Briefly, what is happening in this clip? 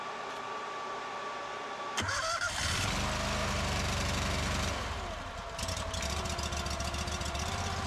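The Honda gas engine on a walk-behind trencher is started with its key.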